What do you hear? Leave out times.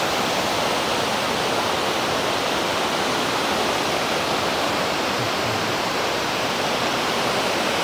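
Triple Falls, a waterfall of three cascades, rushing with a steady, even noise of falling water.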